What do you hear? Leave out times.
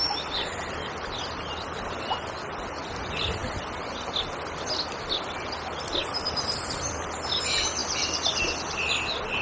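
Fast river water rushing steadily around a wading angler, with small birds singing over it.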